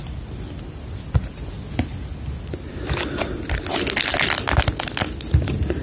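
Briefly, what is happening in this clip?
Plastic-foil hockey card pack being torn open.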